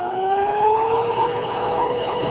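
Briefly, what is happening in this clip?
Indoor go-kart's drive motor whining as it accelerates.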